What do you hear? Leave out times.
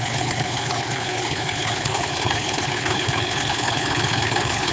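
A small farm tractor's engine running steadily at low speed with an even, rapid firing pulse, growing gradually louder as the tractor approaches.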